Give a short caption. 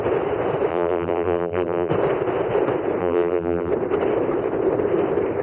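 Wind blowing steadily across the camera microphone: a loud, even rushing noise with no break.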